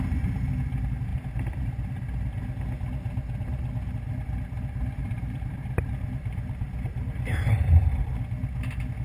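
Motorcycle engines idling, a steady low rumble, with a sharp click about five and a half seconds in and a brief louder surge near the end.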